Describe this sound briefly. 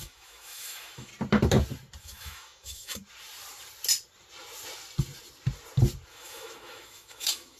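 Open Benchmade folding knives being handled and set down on a work surface: a series of dull thumps and a couple of sharp clicks from the knives knocking down and against each other, with light rustling between.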